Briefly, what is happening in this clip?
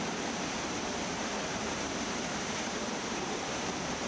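Steady, loud rush of whitewater from the Eisbach standing wave, river water churning as it breaks over itself in one unbroken torrent.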